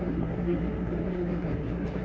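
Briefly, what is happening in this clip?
Toyota LandCruiser 80 Series cruising steadily, heard from inside the cabin: a constant engine hum with tyre noise rolling over a dry, hard salt pan.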